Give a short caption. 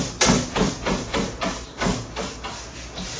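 Broom sweeping dust and debris across a wooden plank worktop.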